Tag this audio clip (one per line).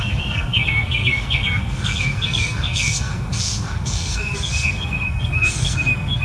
bird
birds
birds-chirping
birdsong
chirping
field-recording
mocking-bird
mocking-birds
mockingbirds
nature
nature-background
spring